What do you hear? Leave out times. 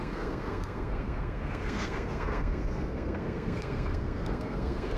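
Wind buffeting the phone's microphone during a downhill ski run, a steady low rumble.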